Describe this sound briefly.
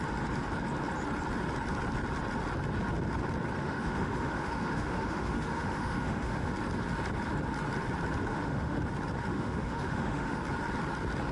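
Steady rushing wind and road noise on a bicycle-mounted action camera riding at speed, with a faint constant hum and no change throughout.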